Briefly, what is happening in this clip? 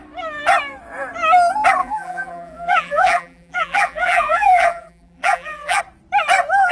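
A dog howling, yipping and barking along with an outdoor tornado warning siren. The siren holds a steady tone.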